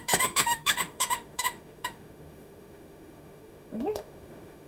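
A quick run of about seven sharp squeaks over the first two seconds, then a short rising whine about four seconds in.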